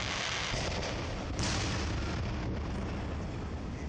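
Aerial firework shells bursting overhead: one sharp boom about one and a half seconds in, over a steady low rumbling noise from the display.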